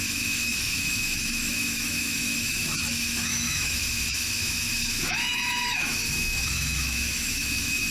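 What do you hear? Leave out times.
DMG DMU 65 monoBLOCK five-axis CNC machining centre milling an aluminium block under flood coolant: a steady high whine of the cutting over a low rumble and coolant spray.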